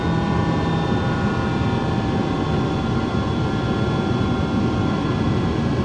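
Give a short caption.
Twin rear-mounted turbofan engines of a Cessna Citation Sovereign business jet running in the climb, heard inside the cabin: a steady roar under a high whine.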